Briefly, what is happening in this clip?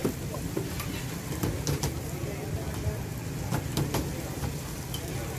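Parathas frying on a large flat griddle with a steady sizzle, while a metal spatula clicks and scrapes against the griddle surface at irregular moments as they are turned.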